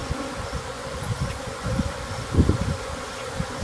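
Honey bee swarm buzzing, a steady hum of many bees flying around an open hive box. A few dull low thumps sound under it, the loudest near the end.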